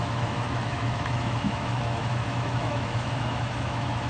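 A steady low hum under an even hiss of the pork spareribs simmering in their rendered fat.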